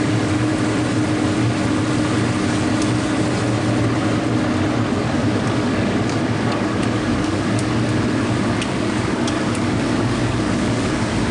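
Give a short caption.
Steady mechanical hum of kitchen equipment beside a gas burner, with a few light clicks of chopsticks against the steel frying pan as the noodles are stirred.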